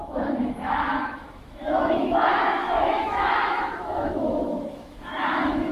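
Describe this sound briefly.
A large crowd of schoolchildren singing together in unison, in phrases broken by short pauses for breath.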